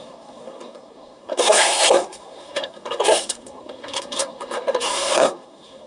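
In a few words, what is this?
electric screwdriver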